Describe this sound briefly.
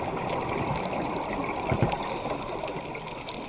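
Underwater ambience heard through a dive camera's housing: a steady, muffled rush with gurgling from scuba divers' exhaled bubbles.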